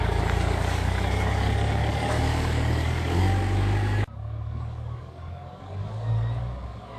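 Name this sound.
tractor engine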